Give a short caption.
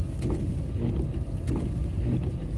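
Road noise inside a moving car on a wet, snowy road: a steady low rumble of tyres and engine, with a few faint ticks.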